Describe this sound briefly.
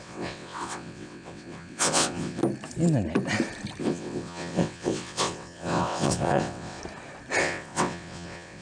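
A large barramundi thrashing in a landing net at the side of a boat.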